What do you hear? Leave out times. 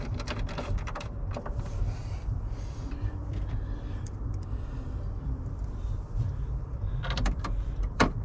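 Scattered clicks, taps and light rattles of screws and plastic trim being handled and refitted around a 2000 Ford F-250's steering column and dash.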